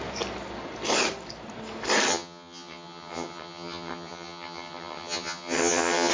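A person slurping curry noodles: three short slurps about a second apart, then a longer slurp near the end.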